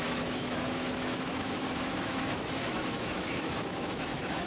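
Suzuki outboard motor on an inflatable boat running at speed, with a steady rush of water and wind. A steady engine tone is heard for the first three seconds or so.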